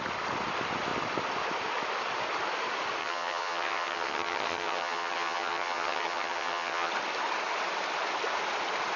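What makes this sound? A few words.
stream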